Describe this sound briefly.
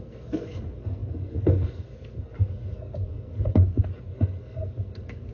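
Irregular soft thumps and knocks of kitchen handling.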